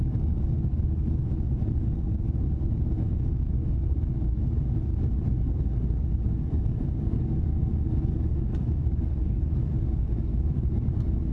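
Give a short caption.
Boeing 747 in flight heard from inside the cabin: a steady low rumble of engines and airflow that holds at one level throughout.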